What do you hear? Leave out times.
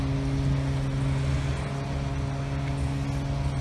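Steady machine hum with a low tone and its overtones, unchanging throughout.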